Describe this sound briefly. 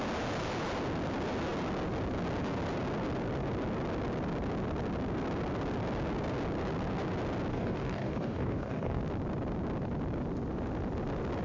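Wind rushing over the on-board camera microphone of a Wot 4 RC model plane in flight, mixed with the plane's motor. It is loud and steady.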